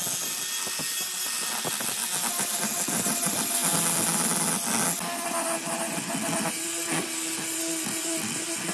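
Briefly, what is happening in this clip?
Handheld angle grinder fitted with a drum sanding attachment running and sanding the curved faces of a pine block, its motor pitch wavering as it is pressed into the wood.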